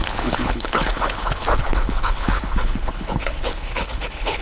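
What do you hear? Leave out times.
Dog panting.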